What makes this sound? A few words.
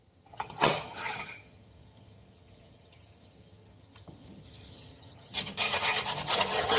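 frying pan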